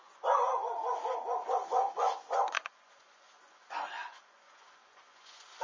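A dog barking: a drawn-out call that breaks into a quick run of barks, then a single bark about four seconds in and another near the end.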